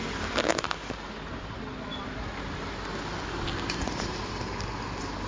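Plastic clicks from a boAt headphone's earcup shell being worked open by hand: a quick cluster of sharp clicks about half a second to a second in, and a few fainter ones around four seconds. A steady background of street traffic noise runs underneath.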